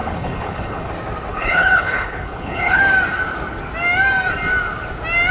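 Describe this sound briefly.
Indian peafowl calling.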